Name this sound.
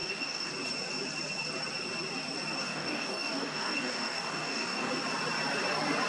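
ambient noise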